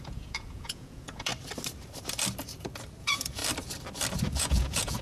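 A hand tool loosening the 7 mm clamp on a boost hose in an engine bay: a run of light metallic clicks and rattles, sparse at first and coming faster in the second half.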